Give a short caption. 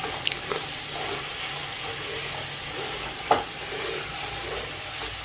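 Chopped fenugreek leaves and peas in masala sizzling faintly in a nonstick kadai while a spatula stirs them, with a few light knocks of the spatula on the pan.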